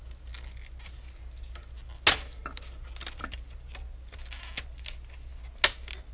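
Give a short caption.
HP Omen 15 laptop's screen bezel being pried away from the LCD panel with a thin pry tool: scattered clicks, scrapes and crackles as the bezel and its double-sided tape come apart.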